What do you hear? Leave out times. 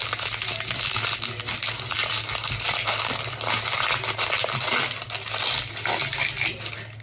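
Chunks of oven-baked cornstarch being crunched: a run of irregular, crisp crackles with sharp snaps scattered through it.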